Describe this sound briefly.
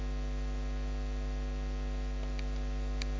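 Steady electrical mains hum picked up by the recording microphone.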